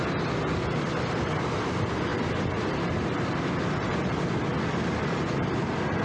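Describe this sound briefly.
Underbone motorcycle's small single-cylinder engine running on the move, its pitch rising and falling a little with the throttle, under a steady rush of wind and road noise.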